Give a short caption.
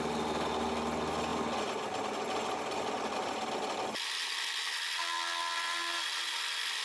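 A few light clicks.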